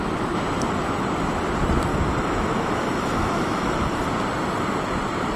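Steady rush of wind buffeting the microphone over breaking sea surf. A single sharp click near the end.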